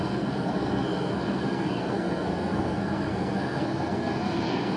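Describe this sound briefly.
Steady drone of a boat's engine running, heard from on board, with a few steady tones over a constant hum.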